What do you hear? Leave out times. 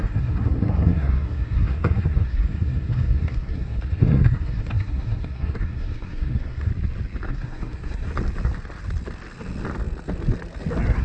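Mountain bike riding over loose, rocky dirt: tyre rumble and wind buffeting the helmet-mounted microphone, with frequent short knocks and rattles from the bike over the rocks.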